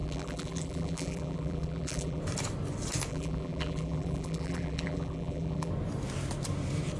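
Trading cards and a clear plastic card holder being handled on a table: scattered light clicks and taps, the sharpest about three seconds in, over a steady low hum.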